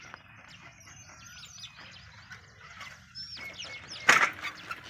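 Many small birds chirping in the trees with quick, high, sweeping notes. A little after four seconds there is one brief loud noise.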